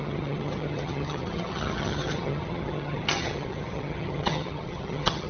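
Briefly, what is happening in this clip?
A cardboard parcel being opened by hand: packing tape cut and peeled off the box, with a few sharp taps and knocks from the box and the knife on the table.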